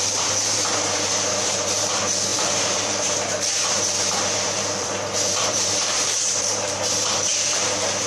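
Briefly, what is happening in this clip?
Automatic vertical form-fill-seal pouch-packing machine running: a steady motor hum and hiss with a regular knocking as each snack pouch is sealed and cut off.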